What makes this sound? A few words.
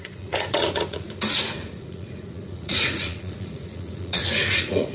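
wok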